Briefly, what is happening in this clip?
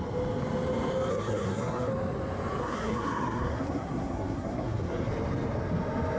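Southeastern electric multiple-unit train pulling out, its traction motors whining in several tones that rise slowly in pitch as it gathers speed, over the rumble of wheels on the track.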